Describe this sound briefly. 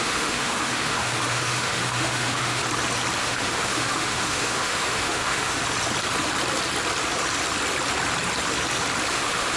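Small, shallow rocky stream flowing and splashing over stones, a steady water sound with no let-up.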